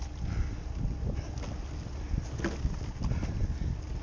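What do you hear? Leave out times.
Rowing shell under way at a low rate of about 19 strokes a minute.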